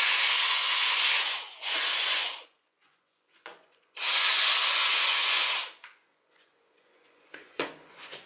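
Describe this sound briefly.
Handheld vacuum cleaner sucking up sawdust from a freshly drilled wooden board: a loud, steady hiss that runs in several spells, cutting out briefly and starting again. A few light knocks come before it starts and after it stops.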